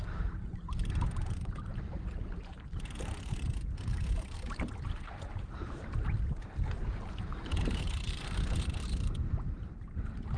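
Gusty wind buffeting the microphone over water lapping against a sit-on-top fishing kayak's hull, with scattered small knocks and a louder hiss about seven and a half seconds in.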